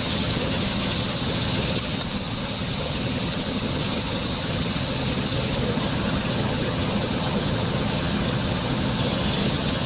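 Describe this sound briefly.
Beef sizzling on a hot cast-iron cauldron-lid grill: a steady, loud hiss.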